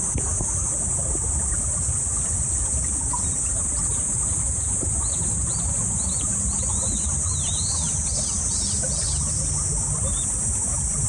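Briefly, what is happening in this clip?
A steady, high-pitched insect drone.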